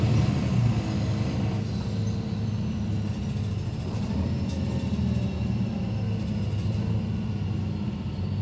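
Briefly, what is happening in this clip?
Six-cylinder MAN D2866 diesel of a MAN NL263 city bus, heard from inside the passenger cabin.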